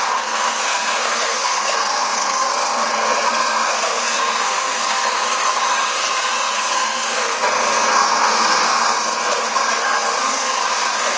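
Bandsaw running steadily and cutting through a wooden pipe bowl blank, trimming it to rough shape; the cut gets a little louder about seven and a half seconds in.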